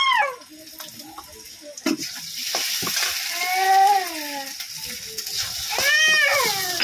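A cat meowing several times, drawn-out meows that rise and fall, the loudest about six seconds in. Underneath, vegetables sizzle in a wok and a spatula clicks and scrapes against the pan.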